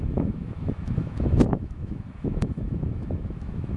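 Wind buffeting the microphone in irregular low gusts, with a few sharp clicks.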